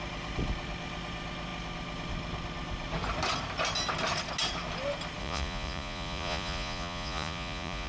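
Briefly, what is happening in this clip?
PACCAR PX-8 8.3-litre diesel of a Peterbilt 337 crane truck idling steadily while its hydraulic knuckle-boom crane is worked.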